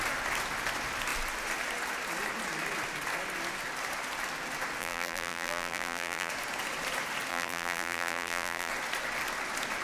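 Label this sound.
applause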